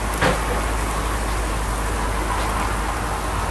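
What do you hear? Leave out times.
Pork barbecue skewers sizzling on a grill grate, a steady hiss with a few sharp pops of spitting fat, over a steady low rumble.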